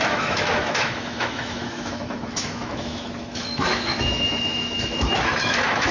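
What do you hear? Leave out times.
A thermoforming production line running: machinery hum with irregular mechanical clatter and knocks, and plastic parts rattling on the conveyor.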